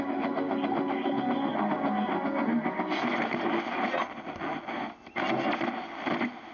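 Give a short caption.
Sony SRF-59 pocket radio's small speaker playing broadcast voices while it is tuned, the stations cutting in and out with brief gaps, static and a few gliding whistles between them. This is typical of AM reception, which the owner says comes in very well on this set.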